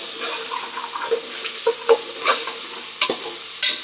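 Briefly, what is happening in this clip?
Onions and ginger-garlic paste sizzling in oil in an aluminium pressure cooker.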